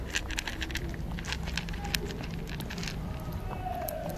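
A cat crunching dry kibble as it eats: many quick, irregular crisp clicks.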